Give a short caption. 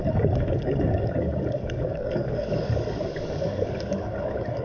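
Underwater ambience picked up by a camera in its waterproof housing: a steady low churning rumble of moving water.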